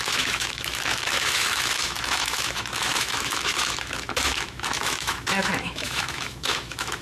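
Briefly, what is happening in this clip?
Plastic being handled, crinkling and rustling continuously.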